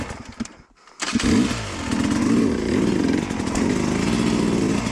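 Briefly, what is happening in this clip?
Dirt bike engine revving up and down unevenly, its pitch rising and falling as the throttle is worked over rough, steep ground.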